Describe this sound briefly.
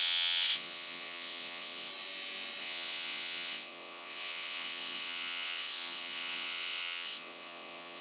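Bench grinder spinning a cotton buffing wheel, with steel gun parts pressed against it and polished ahead of hot bluing: a steady motor whine with the hiss of metal on the wheel.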